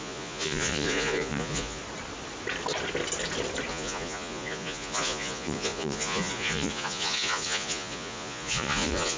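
Water poured and scooped with a small glass bowl into a large stainless steel stockpot of cubed potatoes, splashing in about five short bursts.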